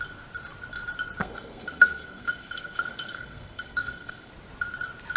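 A hunting dog's collar bell clinking faintly and irregularly as a setter moves through the cover, with one short knock a little before one and a half seconds in.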